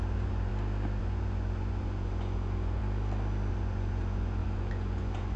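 A steady low electrical or mechanical hum made of several even low tones, with a few faint clicks.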